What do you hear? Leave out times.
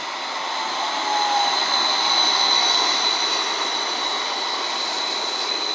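CAF Urbos 3 tram running past close by along the platform.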